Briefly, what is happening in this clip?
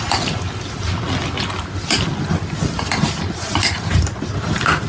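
A spoon mixing macaroni salad with mayonnaise in a bowl: soft wet squelching, with irregular sharp clinks of the spoon against the bowl.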